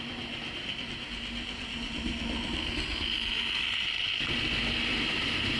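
Hornby OO gauge model Stepney locomotive running on track pulling a brake van: a steady electric motor whine with rolling wheels on the rails, growing louder as the train comes close.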